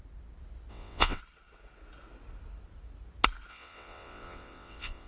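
A shotgun fired twice, about two seconds apart, each a sharp, loud blast. A fainter sharp click follows near the end.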